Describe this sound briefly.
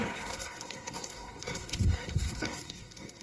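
A rooster crowing in the background.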